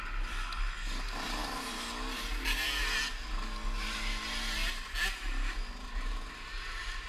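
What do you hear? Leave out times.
Yamaha YZ125 125cc single-cylinder two-stroke motocross engine revving up and down as the bike is ridden, heard through a helmet-mounted camera with heavy wind rumble on the microphone.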